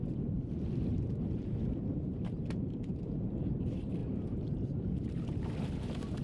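Wind buffeting the microphone, a loud steady low rumble, on a drifting fishing boat. About five seconds in, water splashes at the side of the boat as the catch is grabbed by hand.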